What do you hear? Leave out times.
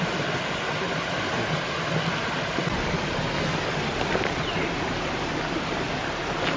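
A small mountain stream cascading down a rocky gully.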